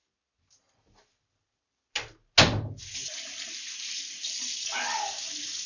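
Two sharp knocks, the second louder, then a bathroom sink faucet turned on and running steadily into the basin as hands are washed under the stream.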